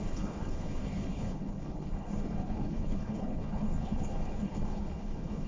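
A truck's diesel engine running steadily under way, heard from inside the cab, with a short horn toot near the end.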